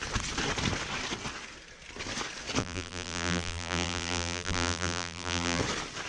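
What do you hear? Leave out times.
Rushing, crackling noise of a mountainboard ride over snow.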